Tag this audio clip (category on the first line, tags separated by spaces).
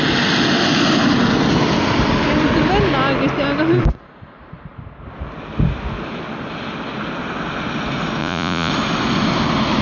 Soundscapes > Urban
car city driving tyres